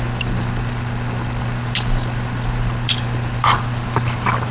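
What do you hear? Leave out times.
Eating sounds from spooning yogurt out of a plastic cup with a metal spoon: scattered small clicks and smacks at irregular intervals.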